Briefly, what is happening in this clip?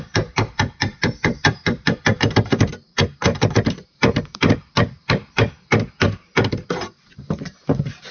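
Machete chopping along the edge of a wooden plank.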